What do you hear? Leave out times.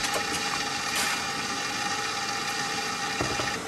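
Propane camp stove burner running under a stovetop kettle as the water heats: a steady hiss.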